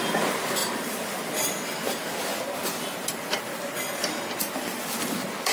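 Scattered light metallic clicks and clinks, about half a dozen, from small metal parts and hand tools being handled while a demolition hammer is worked on, over a steady faint hiss. The sharpest click comes near the end.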